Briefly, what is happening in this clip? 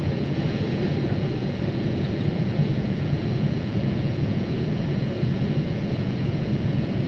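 Jet airliner cruising, heard from inside the cabin: the engines and the rushing air make a steady, even, deep noise with no changes.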